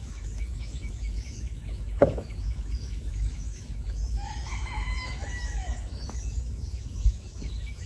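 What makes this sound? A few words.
rooster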